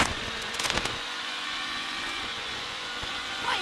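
Toyota Corolla Twin Cam rally car's twin-cam four-cylinder engine under full throttle, shifting up from second to fourth gear, heard from inside the cabin. Sharp cracks come near the start and again about a second in.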